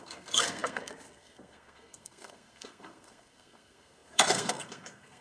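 Steel tie-down chain rattling and clinking as it is pulled through and tightened to chain a tractor onto a trailer, with two louder clatters, one about half a second in and one near the end.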